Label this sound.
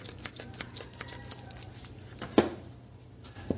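scraping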